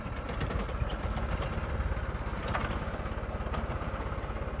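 Engine of a Spedo Fruipick hydraulic olive tree shaker running steadily, with a fast, even pulsing.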